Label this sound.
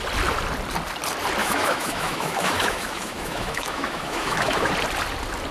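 waves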